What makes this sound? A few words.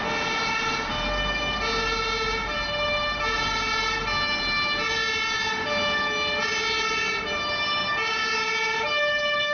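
siren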